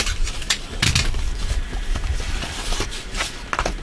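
A cardboard box and its packaging being handled and pulled open by hand: a few sharp crackles and clicks with soft rustling between them.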